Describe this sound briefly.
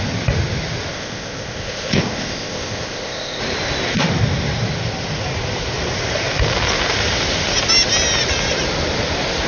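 Fireworks going off.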